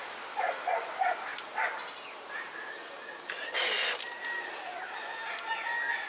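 Birds calling in the background: a few short notes about half a second in, then longer held calls through the second half. A brief loud rustle comes about three and a half seconds in.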